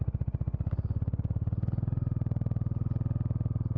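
Bajaj Dominar 400's single-cylinder engine running at low revs while the motorcycle is ridden slowly over a dirt and gravel track: a steady, rapid, even pulse that grows slightly fuller about halfway through.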